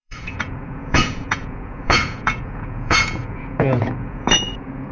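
Hammer blows on a chisel held against the old bearing of a Mahindra 265 DI rear axle shaft, breaking off a bearing worn to excessive play. Five heavy metal-on-metal strikes come about a second apart, with lighter taps between them; the last strike rings.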